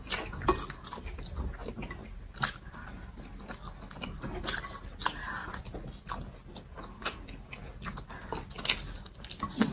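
Two people chewing pizza, faint, with irregular wet mouth smacks and sharp little clicks as they bite and chew.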